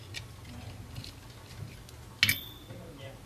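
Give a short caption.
Scattered small clicks and taps of a screwdriver and wire ends being worked into the screw terminals of an amplifier circuit board, irregular, with quiet gaps between them, over a low steady hum.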